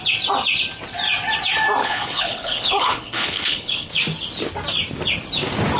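Chickens clucking, with rapid high cheeps repeating several times a second. A sharp click comes about three seconds in and another near the end.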